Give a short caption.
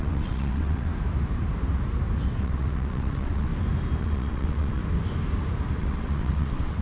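Steady low rumble of distant road traffic.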